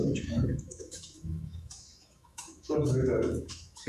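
Indistinct talk in a small room, in two short stretches, with scattered light clicks throughout.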